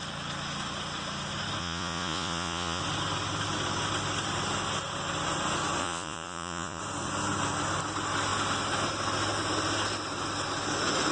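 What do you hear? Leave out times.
Scag Turf Tiger zero-turn mower with a 22-horsepower liquid-cooled Kawasaki engine running steadily while mowing.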